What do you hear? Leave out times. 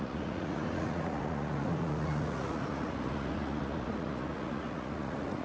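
Transperth A-series electric multiple-unit train approaching and slowing into a station against a steady outdoor rush.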